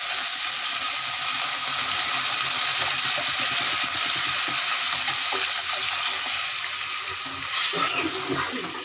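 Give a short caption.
Water poured in a steady stream into a kadai of fried masala paste, splashing as it thins the spices into a gravy.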